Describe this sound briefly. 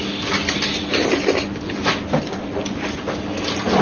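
Close-up eating sounds: fingers squishing and mixing soft rice and dal on a banana leaf, with chewing and lip smacks heard as scattered short wet smacks and clicks. A steady low hum runs underneath.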